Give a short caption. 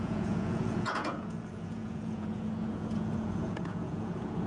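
Steady low machine hum at an LNG truck fuelling dispenser, with a few sharp metallic clicks and knocks as the fuelling hoses are handled and disconnected from the truck's tank.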